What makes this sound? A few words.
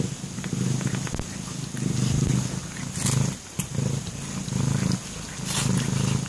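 cat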